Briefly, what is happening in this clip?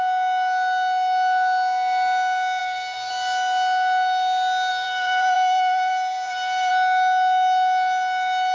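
Federal Signal 2001-SRNB rotating electromechanical tornado siren sounding a steady, unwavering tone during a siren test. The level swells and fades as the horn turns.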